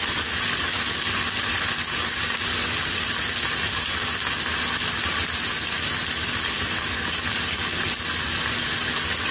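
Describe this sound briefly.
Slices of beef searing on a hot griddle pan, sizzling steadily with a dense hiss.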